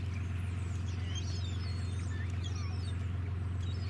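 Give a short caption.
Gulls calling repeatedly, short high cries that mostly fall in pitch, over a steady low rumble.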